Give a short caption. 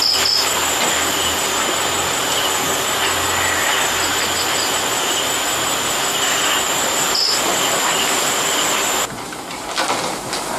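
Night insects, crickets among them, trilling steadily.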